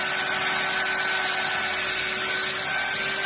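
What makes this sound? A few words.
drill press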